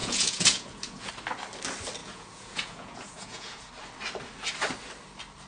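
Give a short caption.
Handling noises.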